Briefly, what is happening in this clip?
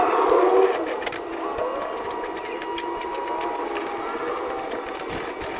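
Light, irregular scraping and clicking of a small hand tool on metal as burrs are knocked off the edges and screw holes of a fuel sump.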